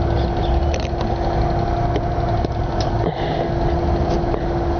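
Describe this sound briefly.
Honda Biz 125 motorcycle engine running as the bike is ridden along, with heavy wind rumble on the mic.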